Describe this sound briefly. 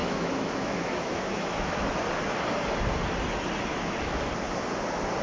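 Twin PW123-series turboprop engines and propellers of a Bombardier Dash 8-300 (DHC-8-315Q) on low approach: a steady drone, with gusts of wind rumbling on the microphone.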